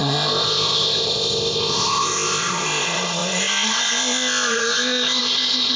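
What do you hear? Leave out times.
Staufenbiel F1 Cat RC racing catamaran's small engine running at speed on the water. Its pitch rises and falls with the throttle.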